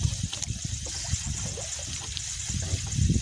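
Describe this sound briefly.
Water lapping and trickling against the hull of a small fishing boat, coming in irregular low surges over a steady hiss.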